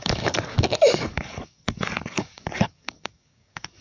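Close handling noise: rustling with several sharp clicks, and a short falling squeak about a second in.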